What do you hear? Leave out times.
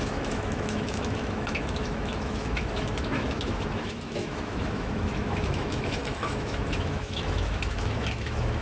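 Dough balls deep-frying in a wide steel pan of hot oil: a steady sizzle.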